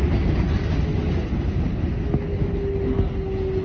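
R188 subway train running on elevated track, heard from inside the front cab: a steady heavy rumble of wheels on rail with a few clacks. About one and a half seconds in, a thin whine comes up and slides slowly down in pitch.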